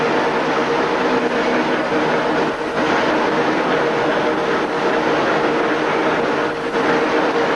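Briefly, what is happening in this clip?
Mill power-drive machinery running: toothed gearing and line shafting turning, giving a steady, loud mechanical din with a constant hum underneath.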